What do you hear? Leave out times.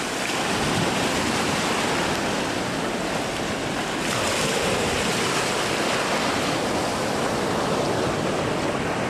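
Sea waves breaking on the shore.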